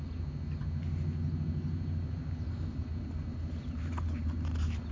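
Steady low rumble of road traffic in the background, with no other sound standing out.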